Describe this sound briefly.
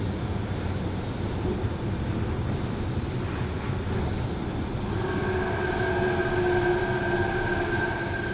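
Osaka Municipal Subway 66 series train with a Mitsubishi IGBT inverter, running, heard from inside the car: continuous wheel and track rumble.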